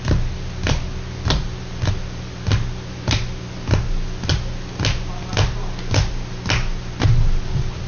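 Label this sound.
clicks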